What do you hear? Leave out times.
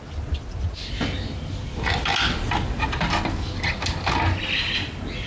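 Liquid sloshing and dripping as a steel file is lifted out of a plastic soaking tub.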